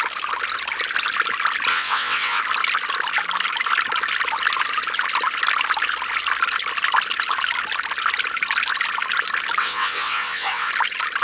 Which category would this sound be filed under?
Soundscapes > Nature